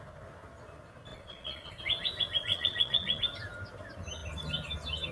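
Wild songbirds calling: a fast, even trill of about a dozen high notes, then a jumble of short chirps near the end.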